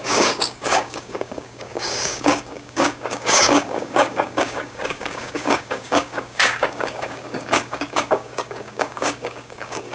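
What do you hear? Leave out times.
Close-miked chewing of boiled pork belly with seasoned dried radish strips.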